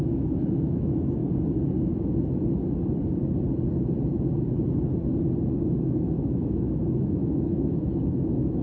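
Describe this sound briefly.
Steady, even rumble of a Boeing 737 jet airliner's engines and airflow heard inside the passenger cabin while the plane climbs after takeoff.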